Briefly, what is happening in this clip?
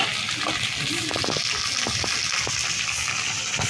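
Pieces of crab frying in oil in a pan: a soft, steady sizzle with scattered pops and crackles.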